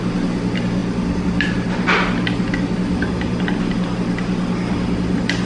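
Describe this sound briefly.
Steady low mechanical hum of a kitchen appliance. Over it come a few light clicks and a short scrape as a silicone spatula works against a glass measuring jug while beaten egg batter is poured into a frying pan.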